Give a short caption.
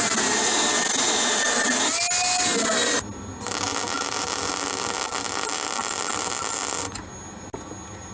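Arc welding on stainless steel plate: three runs of steady, crackling hiss with short breaks between them.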